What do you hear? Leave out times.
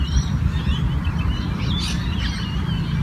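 Park ambience: many birds chirping in short, scattered calls over a steady low rumble.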